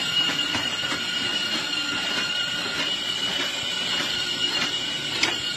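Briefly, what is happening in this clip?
Battery-powered ride-on toy train running around a plastic track: a steady electric motor and gear whine over the rumble of its wheels, with an occasional click from the track.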